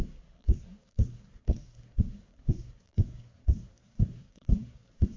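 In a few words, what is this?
thumping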